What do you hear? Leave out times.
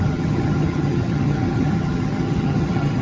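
Steady cabin noise inside a Boeing 767-400ER on approach: a low rumble of airflow and the General Electric CF6-80C2 turbofans, with a couple of steady tones over it.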